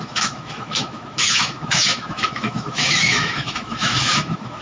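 Hands rubbing cubes of cold butter into flour in a metal bowl, working them together for pie crust: a few short dry rustles, then a longer one about three seconds in.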